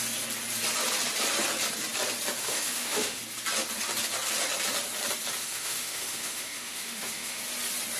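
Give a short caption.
Bagless upright vacuum cleaner running steadily on carpet, its motor holding a constant whine, with a dense crackle and rattle of small debris being sucked up through the brush head into the dust cup. The rattling comes in heavier bursts several times as the head passes over thicker patches of debris.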